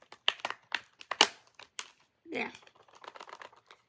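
Sharp plastic clicks and clacks from a Blu-ray case being forced and handled, with one loud snap about one and a half seconds in.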